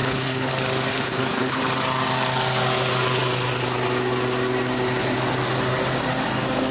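Kohler Command Pro CV224 single-cylinder engine on a Toro Timemaster push mower running at steady speed under load while cutting very overgrown grass, with the blade discharging out the side. Its pitch holds without dropping, so the engine is not bogging down.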